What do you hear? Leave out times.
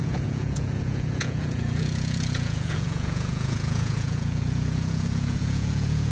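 Suzuki Alto engine, converted from fuel injection to a carburettor and distributor CDI ignition, pulling the car along the road, heard from inside the cabin with road noise.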